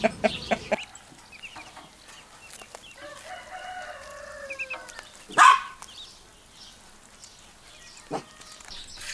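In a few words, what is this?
rooster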